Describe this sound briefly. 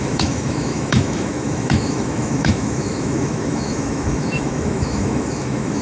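Firewood being chopped with a hand blade.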